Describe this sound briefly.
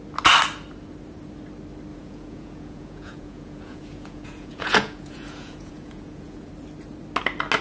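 Sharp mechanical clicks and clacks from a Tokyo Marui H&K USP gas blowback airsoft pistol being worked by hand. They come singly or in quick clusters at irregular gaps.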